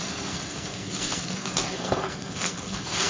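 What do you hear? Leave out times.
Handling noise from a Dyson DC18 upright vacuum being worked on by hand.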